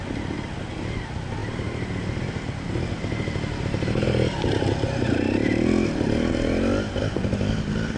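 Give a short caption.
Trials motorcycle engine idling and revving in short throttle bursts.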